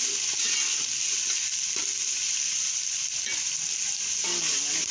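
Chopped onions sizzling in hot ghee in an aluminium pot, a steady frying hiss, while a steel ladle stirs them and now and then clicks against the pot.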